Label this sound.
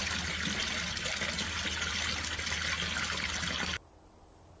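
water feature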